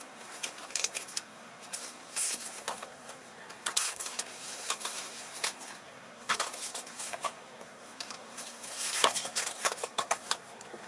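Thin white packing wrap rustling and crinkling as it is pulled off the crib parts in their cardboard box, with many irregular sharp crackles.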